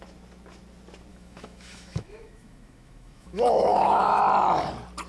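A person roaring like a beast, one loud voiced roar of about a second and a half starting near the end, after a soft thump about two seconds in.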